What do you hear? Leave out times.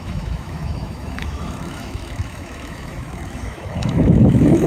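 Bicycle being ridden.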